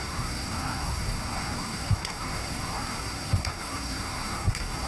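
Three short, sharp computer mouse clicks about a second apart, over a steady low hum and hiss.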